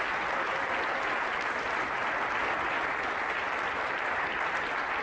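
A large audience applauding: a dense, steady round of clapping.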